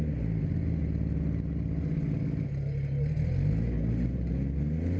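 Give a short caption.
Demolition derby car engines running loud, revved up and down again and again.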